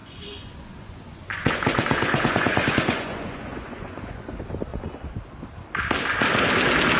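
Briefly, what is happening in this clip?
Rapid gunfire that sounds automatic, in two long bursts.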